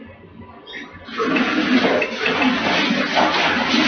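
A steady rushing, water-like noise comes in about one and a half seconds in, after a near-quiet start, and keeps going.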